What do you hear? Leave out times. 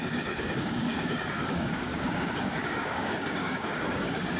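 Intermodal container freight train hauled by a Medway E494 electric locomotive passing through the station at speed.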